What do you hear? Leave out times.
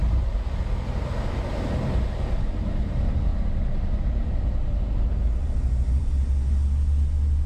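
Car driving slowly in dense city traffic: a steady low rumble of road and engine noise.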